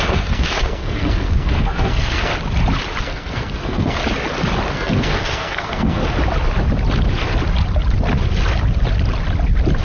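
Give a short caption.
Water slapping and splashing against the hull of a moving fishing kayak in choppy water, with wind buffeting the microphone in a constant low rumble.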